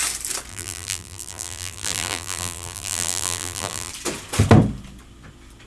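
Rustling and scraping of card packaging handled at a table, in several short spurts, then a loud thump just before four and a half seconds in as something is set down.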